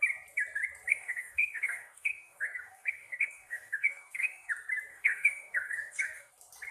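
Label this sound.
bulbul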